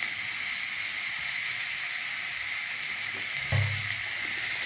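Shredded potato frying in oil in a metal wok, a steady sizzle, with a single knock about three and a half seconds in.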